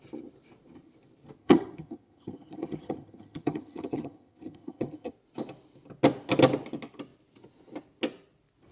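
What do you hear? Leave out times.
Irregular clicks, clacks and knocks of a replacement door handle and its clips being worked into a kei truck's door by hand.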